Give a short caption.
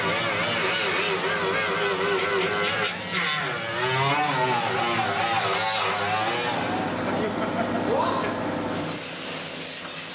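Metalwork on a car's rear wheel arch.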